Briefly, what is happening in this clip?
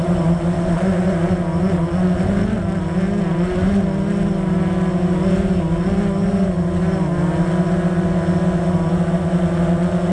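Blade 350 QX quadcopter's brushless motors and propellers running in flight, a steady pitched hum heard close from the camera mounted on the drone. The pitch wavers slightly.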